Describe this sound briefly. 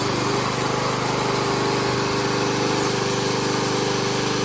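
Yardworks self-propelled gas lawnmower engine running steadily while mowing.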